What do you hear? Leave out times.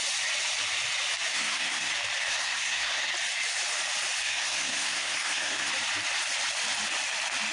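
Pieces of fish frying in hot oil in a karahi.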